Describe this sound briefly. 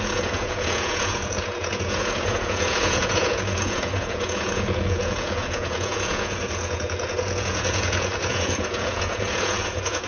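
Electric hand mixer running steadily, its beaters whipping icing sugar into cream cheese icing in a glass bowl.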